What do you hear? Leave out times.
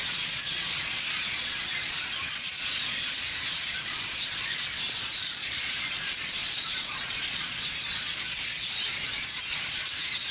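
A flock of hundreds of birds massed in the treetops, all calling at once: a dense, unbroken chatter of many short, overlapping high calls.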